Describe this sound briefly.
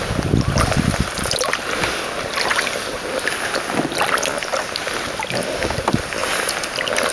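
Kayak paddle strokes in calm water: the blades dipping and dripping with small splashes and clicks, and now and then a gust of wind on the microphone.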